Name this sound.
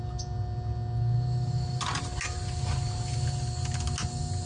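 tool handling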